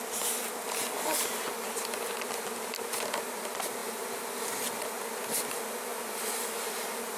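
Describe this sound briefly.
A large number of honeybees from a disturbed feral colony buzzing in a dense, steady hum, with scattered short knocks and taps throughout.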